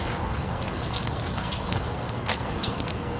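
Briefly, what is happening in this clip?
Presa Canario puppies scuffling and tugging at a rag toy, with irregular thumps and scuffs from their jumping and biting.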